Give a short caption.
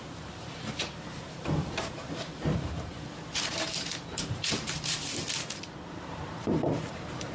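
Soft dough balls being lifted off a floured wooden board and set down on a parchment-lined metal baking tray.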